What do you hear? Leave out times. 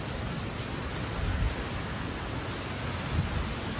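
Heavy rain pouring steadily on a wet street.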